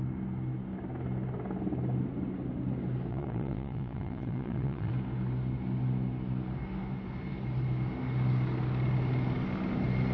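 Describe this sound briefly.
Formation of military helicopters flying overhead, with the rotor beat and a thin high turbine whine.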